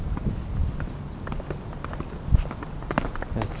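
Footsteps on a concrete path and steps: irregular scuffs and taps, with a heavier thud about two and a half seconds in.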